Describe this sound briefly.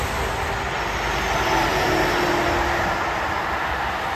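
Highway traffic with semi trucks and cars passing.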